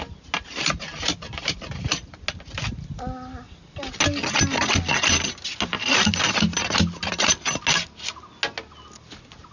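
Bamboo poles and split bamboo strips knocking and clattering against each other as they are handled, with a stretch of bamboo scraping on bamboo in the middle.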